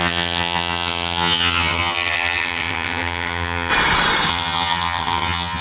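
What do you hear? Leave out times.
Bosch circular saw cutting through asphalt shingles and wooden roof decking.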